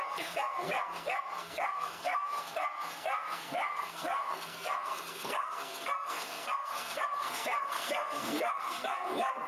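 Miniature dachshund barking over and over at a Roomba robot vacuum that it dislikes, about three sharp barks a second, stopping just before the end.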